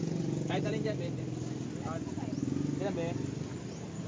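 Short fragments of people talking over a steady low, finely pulsing rumble, like an engine running.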